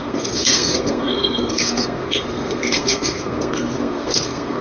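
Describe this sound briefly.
A small knife and fingers peeling the thin skin off a jicama root: irregular short scraping and tearing sounds, some in quick clusters.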